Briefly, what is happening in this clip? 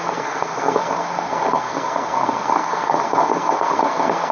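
Water heating over small gas burners in a stovetop moka pot and a metal pot.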